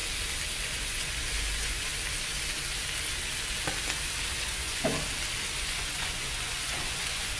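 Vegetables and meatballs frying in an aluminium wok, sizzling with a steady hiss. A couple of faint ticks sound about three and a half and four and a half seconds in.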